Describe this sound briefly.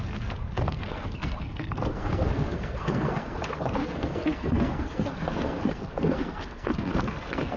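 Sea water lapping and splashing against the hull of a Viking Profish Lite 400 sit-on-top kayak in irregular slaps, with wind rushing on the microphone.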